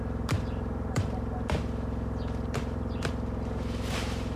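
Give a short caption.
Machete chopping at a thin woody branch.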